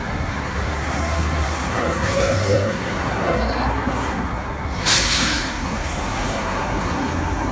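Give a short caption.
1999 Hino Blue Ribbon non-step city bus's diesel engine idling at a stop.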